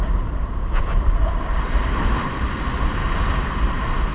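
Wind buffeting the microphone with a heavy low rumble, over the steady hiss of ocean surf breaking on the beach.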